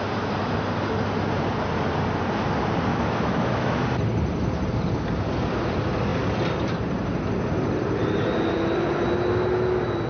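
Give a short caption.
A flatbed tow truck's engine running over steady road traffic noise.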